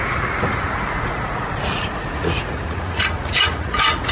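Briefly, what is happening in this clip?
Power saw used to dry-cut veneer stone, winding down after being switched off.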